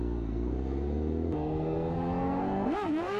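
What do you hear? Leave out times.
Honda CBR1000RR-R SP Fireblade's inline-four engine under way.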